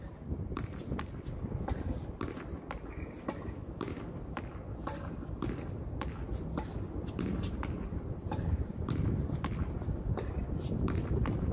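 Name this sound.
ball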